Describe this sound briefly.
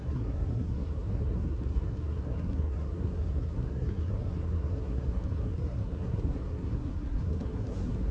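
A long escalator in a metro station running steadily: a continuous low rumble from its drive and moving steps.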